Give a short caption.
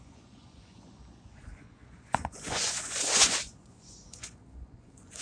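Phone handling noise: the microphone rubbing and scraping against fabric as the phone is turned around. It comes as three loud rustling bursts after a quieter start.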